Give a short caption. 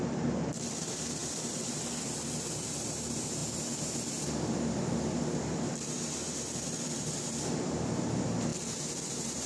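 Electric arc welding on steel frames.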